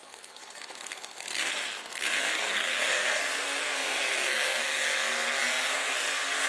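Pro Mod drag car doing a burnout: after a short blip about one and a half seconds in, the engine is held at high revs with the rear tyres spinning, its pitch swaying up and down.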